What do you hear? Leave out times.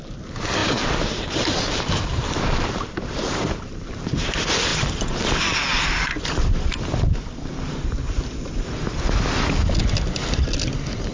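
Water slapping and splashing against a small boat's hull as it moves, in uneven bursts and thumps, with wind buffeting the microphone.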